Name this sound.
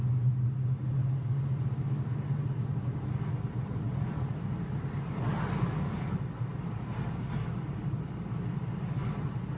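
car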